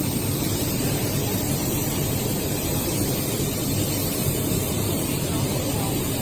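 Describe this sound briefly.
PVC film extrusion line running: a steady, even machinery hiss with a low hum underneath and no distinct strokes or rhythm.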